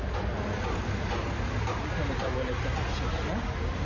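Low conversational voices over a steady low background rumble.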